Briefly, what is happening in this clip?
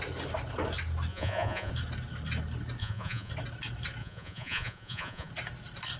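Small gears and parts of a clock movement being handled and set in place: faint, irregular little clicks and taps of metal parts.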